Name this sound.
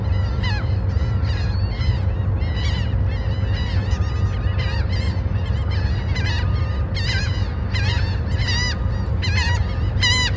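gull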